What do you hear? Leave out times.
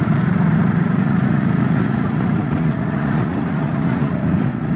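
Motorcycle riding steadily at road speed: a constant engine drone mixed with heavy wind noise on the microphone from a strong crosswind.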